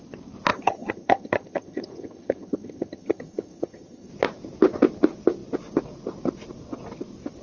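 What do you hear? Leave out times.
Sticks of school chalk being bitten and chewed.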